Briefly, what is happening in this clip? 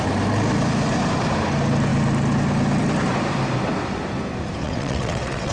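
Tatra 8x8 trial truck's diesel engine working hard under load in deep mud, its revs rising and falling in three longer surges.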